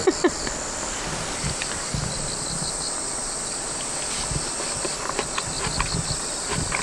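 A short laugh of four quick pulses at the very start, then crickets chirping steadily in an autumn field, with a few faint taps near the end.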